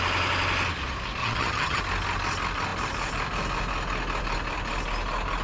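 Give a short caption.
Diesel pickup truck towing a trailer driving past, engine running with a heavy low rumble.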